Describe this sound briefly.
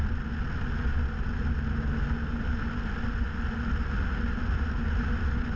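2014 Ford Mustang GT's 5.0-litre V8 with a straight-piped exhaust, cruising at a steady speed: a deep, even exhaust drone that neither rises nor falls.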